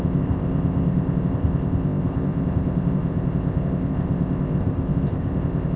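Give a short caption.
Steady drone of an aircraft in flight on its approach to land: engine and airflow noise, heaviest in the low range, with a few faint steady tones above it.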